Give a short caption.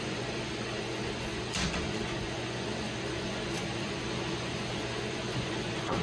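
Scattered knocks and clatters as an old double-bit axe, steel head on a wooden handle, is handled on a wooden workbench and laid across a metal vise.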